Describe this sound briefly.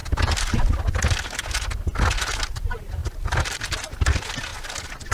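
Plastic keycaps being pressed onto the stems of Gateron Yellow switches on a mechanical keyboard: a run of irregular clicks and knocks, with the rustle of the plastic keycap bags.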